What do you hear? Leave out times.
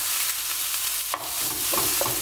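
Chicken sizzling as it fries in a nonstick pan, with the spatula scraping and tapping against the pan as the pieces are turned.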